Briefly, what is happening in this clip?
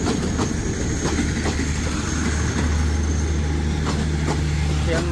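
A diesel-hauled passenger train passing close by: steel wheels clicking over rail joints as coach after coach goes past.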